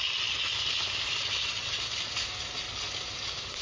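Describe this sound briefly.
Homemade tracked robot on snowblower tracks, driven by wheelchair motors, towing a spiked lawn aerator roller over bare soil: a steady motor whine with the clatter of the tracks and aerator spikes.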